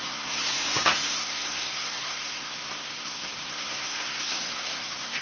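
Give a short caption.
Masala-coated fish pieces deep-frying in hot oil in an iron kadai: a steady, vigorous sizzle.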